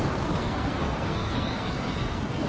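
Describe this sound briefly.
Big storm waves surging and breaking.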